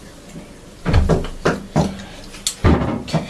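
Irregular short knocks and clatters of things being handled in a small tiled bathroom, starting about a second in, with the loudest knock about two and a half seconds in.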